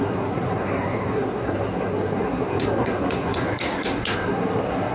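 Fingers tapping the back of a patient's hand to bring up a vein for an IV, about seven quick sharp taps over a second and a half, starting about halfway through, over a steady fan hum.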